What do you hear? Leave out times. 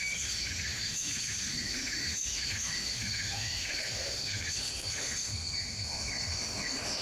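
Forest ambience: birds calling with repeated short chirps over a steady high insect drone.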